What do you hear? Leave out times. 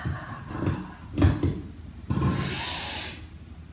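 A woman breathing audibly and slowly during a Pilates bridge with her feet on an exercise ball: three long breaths.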